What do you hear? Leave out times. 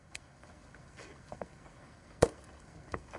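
Sharp clicks and knocks from handling a plastic male plug and small hand tools on a workbench while the ground wire is fitted to its terminal.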